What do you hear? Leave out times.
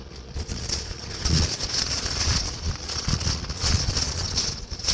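Irregular rustling and crackling close to the microphone, with a few soft thumps.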